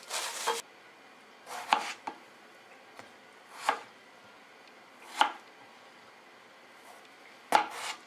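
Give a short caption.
Chef's knife slicing eggplant on a plastic cutting board.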